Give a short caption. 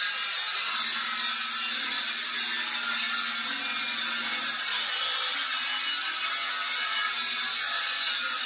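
Cordless circular saw ripping lengthwise through a 24 mm thick solid cedar board, the blade cutting steadily under load.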